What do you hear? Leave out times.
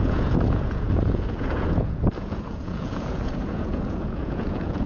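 Mountain bike descending fast on a dirt trail: wind rushing over the camera's microphone and tyres rolling over the ground, with frequent knocks and rattles from the bike over bumps.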